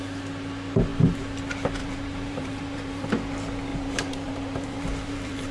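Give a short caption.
A steady low hum under a few scattered knocks and clicks of small parts and tools being handled on a workbench.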